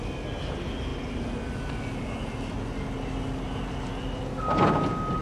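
Low rumble of heavy diesel road-construction machinery, with the faint high whine of the RC plane's brushless electric motor and propeller drifting in pitch. About five seconds in comes a loud clatter, and a steady high reversing alarm starts beeping.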